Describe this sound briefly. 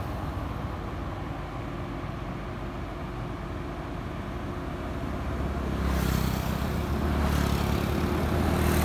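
Road traffic passing: engine hum and tyre noise swelling and fading several times as vehicles go by.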